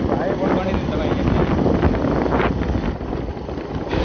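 Motorcycle running with wind on the microphone, a steady low rumble. A faint, muffled voice shows through it in the first half.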